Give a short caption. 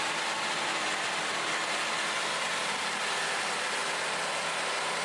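Diesel engines of large John Deere farm tractors running steadily at working speed.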